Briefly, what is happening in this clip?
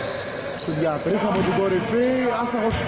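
Basketball game sounds in a gym: the ball bouncing on the wooden court, short high squeaks and players' voices calling out, all echoing in the large hall.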